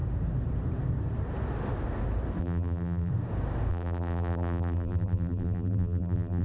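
Tourist riverboat under way: a steady low engine rumble with water rushing along the hull and wind buffeting the microphone, swelling a couple of times.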